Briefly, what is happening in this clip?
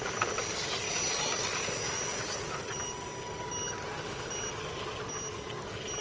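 Electric motors of radio-controlled scale crawler trucks whining, rising and falling in pitch with the throttle as the trucks crawl over rock.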